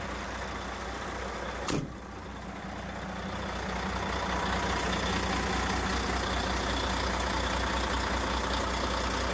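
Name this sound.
truck engine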